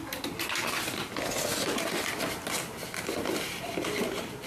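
A paper bill being slid into a clear plastic snap pouch in a ring binder: plastic and paper rustling and crinkling, with a string of small clicks and taps.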